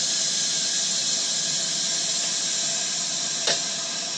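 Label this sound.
compressed air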